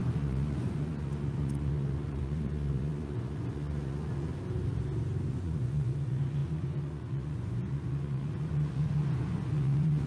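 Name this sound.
motor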